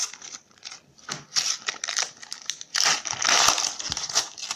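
Wrapper of a sealed packet of football trading cards being torn open and crumpled by hand: a run of crinkling, tearing rustles, loudest about three to three and a half seconds in.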